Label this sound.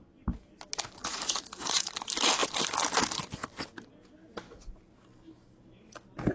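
card pack wrapper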